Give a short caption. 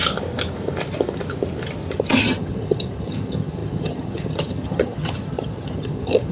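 Close-up mouth sounds of a person eating fried matar kachori and puri by hand: chewing and biting with many small crisp clicks.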